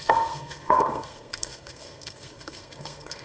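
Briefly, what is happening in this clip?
Kitchen crockery and utensils clinking: a couple of light knocks.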